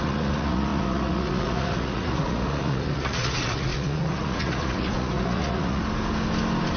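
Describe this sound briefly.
Opel Kadett rally car's engine heard from inside the cabin at racing speed on a gravel stage, its pitch climbing hard and dropping back again and again as it is driven through the gears and the corners. Sudden crashes of noise from gravel and bumps striking the car's body come in among the engine sound.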